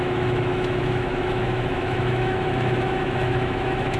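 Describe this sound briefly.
A Goggomobil's air-cooled two-stroke twin engine droning at a steady cruising speed, heard from inside the cabin, over the noise of tyres on a wet road.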